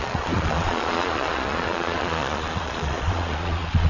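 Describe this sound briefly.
Wind blowing over the microphone with a low rumble, over the steady wash of surf on the beach.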